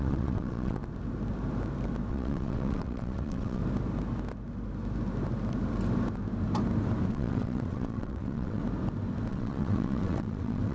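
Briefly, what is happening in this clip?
Car engine and tyre noise heard from inside the cabin, running steadily at road speed on a winding road.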